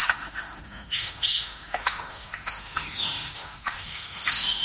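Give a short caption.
Birds chirping.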